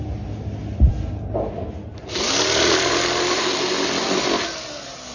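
Electric drill boring a hole through a motorcycle helmet shell. The drill starts about two seconds in, runs steadily for about two seconds, then winds down; a single thump comes shortly before it.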